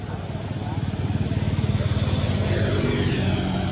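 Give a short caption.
A passing engine.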